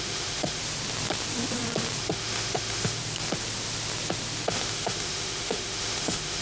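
Black-footed rock wallaby's feet tapping on rock as it hops: about fifteen sharp, irregularly spaced taps over a steady hiss.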